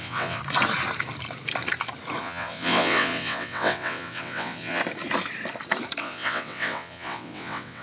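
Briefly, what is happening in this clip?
Pigs grunting, mixed with many short, irregular clicks and scuffling noises.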